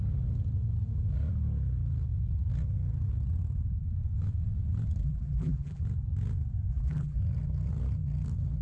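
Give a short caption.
Many motorcycle engines running at low revs together as a large column of motorcycles rolls slowly, a dense steady rumble with occasional short revs rising and falling. Scattered clicks and knocks come through now and then.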